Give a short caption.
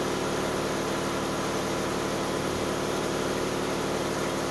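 A steady mechanical hum with a few faint clicks.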